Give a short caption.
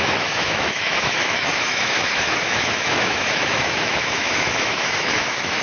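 Plasma arc of a CNC plasma cutter cutting steel plate: a loud, steady hiss with crackling.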